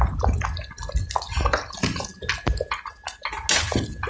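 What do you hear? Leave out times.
Thick rice porridge bubbling in a metal pot with irregular plops and pops, while a metal ladle stirs through it and knocks against the pot.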